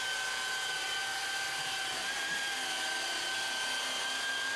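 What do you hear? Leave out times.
Angle-grinder-style rotary buffer with a cotton buffing wheel, loaded with compound, buffing an aluminum driveshaft. It spins up with a rising whine, runs briefly and stops.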